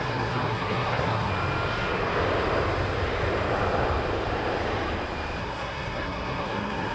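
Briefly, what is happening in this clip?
Airbus A330-300 jet airliner on its takeoff run.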